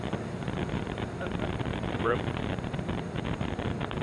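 Atlas V rocket's RD-180 first-stage engine heard from afar during ascent: a steady, crackling roar. A single word of launch commentary breaks in about two seconds in.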